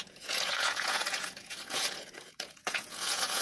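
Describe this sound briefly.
Computer-part packaging being handled and unwrapped: irregular crinkling and rustling in bursts.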